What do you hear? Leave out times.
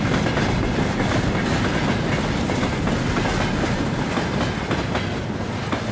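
Freight train of tank wagons rolling past, wheels clicking over the rail joints, the clatter thinning out as the last wagons draw away.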